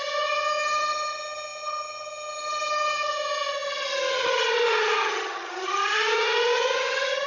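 Air-raid siren wailing: a held high tone that falls away about five seconds in, then climbs back up to the same pitch.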